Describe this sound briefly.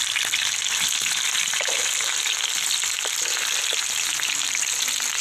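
Oil sizzling and crackling steadily as whole rats deep-fry in a pan.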